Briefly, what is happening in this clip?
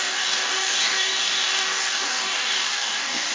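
Handheld vacuum cleaner running steadily as it cleans out a home coffee roaster.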